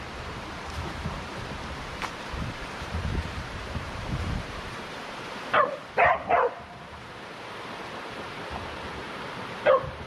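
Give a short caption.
A dog barking in short bursts.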